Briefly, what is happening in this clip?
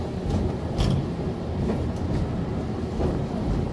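Wolmi Sea Train running along its elevated track, heard from inside the car: a steady low rumble with a few faint clicks and knocks scattered through it.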